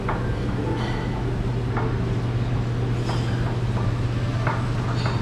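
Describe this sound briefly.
Busy buffet-restaurant room tone: a steady low hum with scattered, irregular clinks of dishes and utensils.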